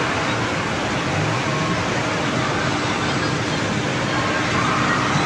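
Steady noisy din of an indoor amusement area, with a kiddie roller coaster car rolling along its track, growing a little louder near the end as it comes closer.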